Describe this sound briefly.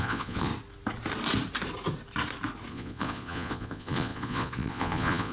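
Cardboard box and clear plastic bags being handled by hand while unpacking.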